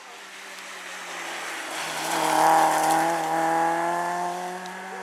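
Rally car engine running hard on a stage, swelling to its loudest about three seconds in, then fading with a slowly falling note.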